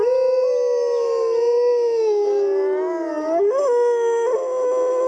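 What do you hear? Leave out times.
Two wolves howling together: long, overlapping howls at different pitches that rise and fall slightly.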